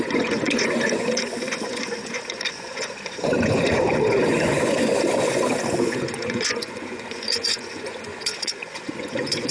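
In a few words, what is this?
diver bubbles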